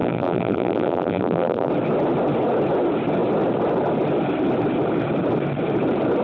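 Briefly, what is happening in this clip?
KiHa 20-series diesel railcar KiHa 205 running along the line, heard through an open window: the diesel engine's drone and the wheels on the rails, under heavy wind buffeting on the microphone.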